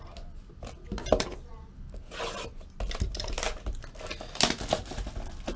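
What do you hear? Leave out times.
Hands opening a trading-card box and tearing open the wrapper of the card pack inside.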